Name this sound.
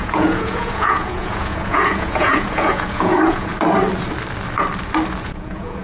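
stirring pan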